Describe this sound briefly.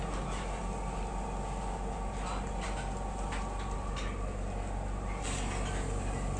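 Steady low droning hum of restaurant machinery, with scattered light clicks and clinks of chopsticks and dishes.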